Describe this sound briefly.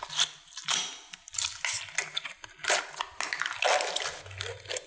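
Clear pink slime with soft cube-shaped chunks being opened, poked and pulled from its plastic jar.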